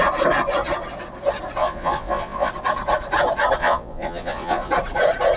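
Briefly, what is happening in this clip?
Soapy toothbrush scrubbing a plastic blow-mold snowman: quick back-and-forth scratching strokes, broken by three short pauses.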